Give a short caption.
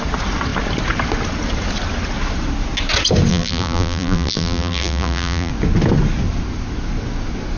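Steady hiss of water trickling in an indoor pool hall.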